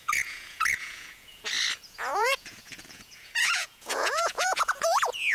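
Male superb lyrebird singing in its tail-fanned display. There are two sharp clicks about half a second in, then harsh bursts and a quick run of falling whistled notes. It ends in a loud, rapid string of notes sweeping down and up.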